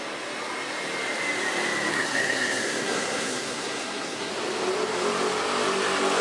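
A motor vehicle engine swells and fades twice, like traffic passing, with a faint whine that falls slightly in pitch during the first swell.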